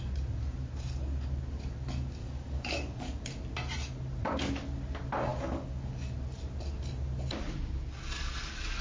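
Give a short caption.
Steel plastering trowel scraping and clicking as gypsum plaster (Knauf Rotband) is scooped off a float and spread on a wall, with metal-on-metal clinks of trowel against float.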